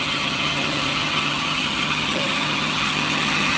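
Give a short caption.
Prusa i3 MK2 3D printer at work: its cooling fans give a steady whir and hum, with faint shifting tones from the stepper motors as the print head moves.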